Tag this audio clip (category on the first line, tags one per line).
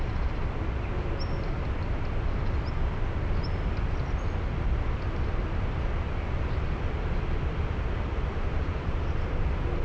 Soundscapes > Urban
2025
81000
Albi
Binaural
birds
City
field-recording
France
FR-AV2
Friday
garden
grey-sky
in-ear
in-ear-microphones
July
Morning
Occitanie
OKM1
OKM-I
Soundman
Tarn
Tascam